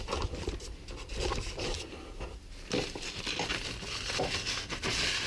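Brown paper bag crinkling and rustling as it is handled, with a couple of light knocks.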